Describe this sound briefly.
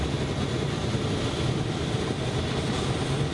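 Steady, loud running noise of garment-factory machinery.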